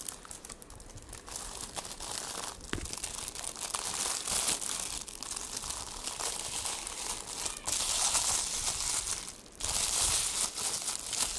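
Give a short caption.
Bubble wrap, clear plastic and paper packaging crinkling as it is handled and unwrapped.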